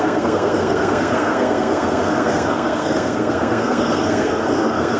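Handheld gas torch burner running with a steady rushing flame noise while it heats an aluminium alloy wheel rim, the heating stage before the rim is straightened.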